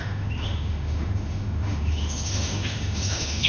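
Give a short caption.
Java sparrow chicks calling with rapid, repeated high cheeps.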